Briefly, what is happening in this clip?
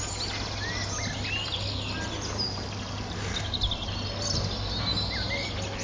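Small songbirds chirping and trilling throughout over a steady low hum.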